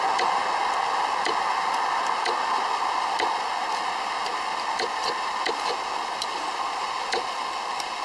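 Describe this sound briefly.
About nine small, sharp metal clicks at irregular intervals as an Allen key is worked in short turns in the socket-head screws that hold a Mile Marker manual locking hub onto a Ford F250 front hub.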